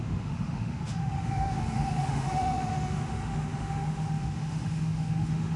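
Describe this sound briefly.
Small engines of go-karts running on the track, a steady low hum with a higher whine that rises and falls in waves as karts come round and speed up.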